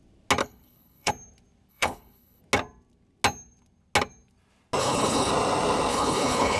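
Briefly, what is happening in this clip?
About nine sharp clicks at an even pace from a handheld gas torch's igniter.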